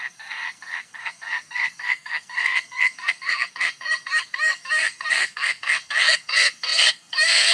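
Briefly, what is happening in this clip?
Wild junglefowl clucking.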